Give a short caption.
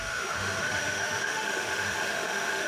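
KitchenAid Artisan stand mixer running, its flat beater beating creamed butter and sugar as an egg is added.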